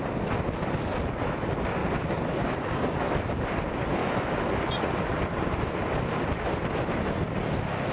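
Steady, loud wind rushing over the microphone of a camera on a moving motorcycle, with road noise underneath.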